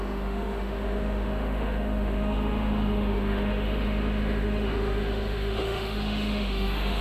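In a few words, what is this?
car engine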